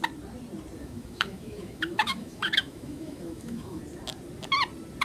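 Pet budgerigars chirping softly: a scatter of short, sharp chirps and clicks every second or so, a few coming in quick runs.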